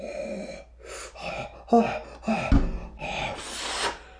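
A man gasping and huffing through an open mouth with short grunts, taking in a mouthful of steaming-hot noodles. A sharp knock comes a little past halfway, and a long blow of breath near the end.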